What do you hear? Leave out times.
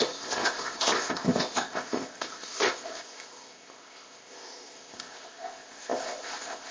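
Packaging and items being handled: a run of rustles and clicks with two sharp clicks.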